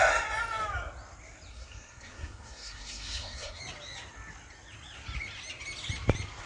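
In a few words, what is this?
rooster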